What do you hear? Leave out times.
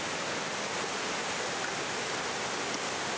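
Glacial meltwater of the Carbon River rushing over boulders: a loud, steady rush of white water.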